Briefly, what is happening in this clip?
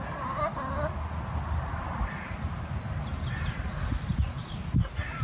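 Backyard hens making faint, scattered calls while they forage, over a steady low rumble.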